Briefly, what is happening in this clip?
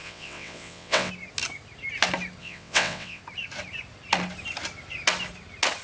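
Machete chopping at a green bamboo pole: sharp, irregular strikes, some in quick pairs, with chickens chirping in the background.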